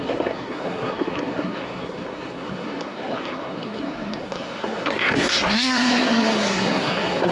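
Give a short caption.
Steady wash of sea and wind noise on the microphone.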